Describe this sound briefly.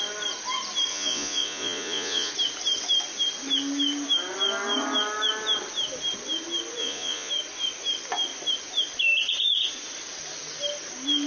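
Farmyard ambience.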